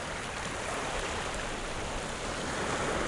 Soundscapes > Nature
AMBIANCE mer cailloux et petit bouillon - sea
Ambiance de la mer proche cailloux, gros plan, petits bouillons - shore, seaside, waves, ocean, stones field-recording, soundscape, couple ORTF
atlantic, coast, field-recording, ocean, proximity, sea, seaside, shore, soundscape, stones, water, waves